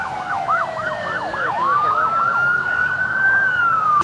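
Emergency vehicle sirens sounding together: a fast yelp rising and falling about four times a second, over slower wailing tones that glide down and then up. The sirens cut off abruptly near the end.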